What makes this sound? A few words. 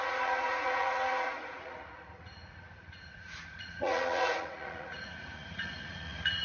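train horn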